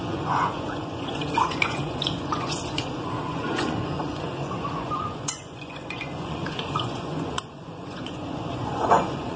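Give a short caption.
Wet pieces of mutton liver lifted by hand out of a bowl of milk and water and put into a glass bowl: dripping and small splashes, with scattered light clicks against the glass.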